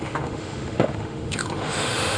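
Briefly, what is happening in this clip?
Close-miked eating sounds: wet chewing and lip smacks of rice mashed with bhorta, and squishing as fingers knead rice on a china plate, with several longer wet bursts. A steady low hum runs underneath.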